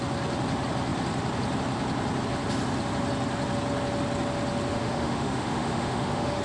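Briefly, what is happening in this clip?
Semi-truck engine and road noise heard inside the cab while cruising at steady speed: a continuous drone with a steady hum.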